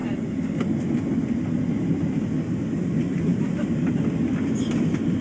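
Steady low rumble inside a jet airliner's cabin as it rolls at speed along the runway after landing, with a few faint rattles.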